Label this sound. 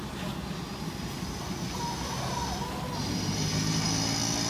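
vehicle engine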